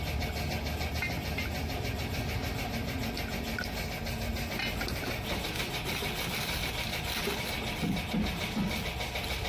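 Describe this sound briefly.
An engine running steadily, a low even drone.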